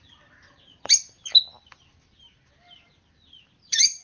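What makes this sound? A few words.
lovebird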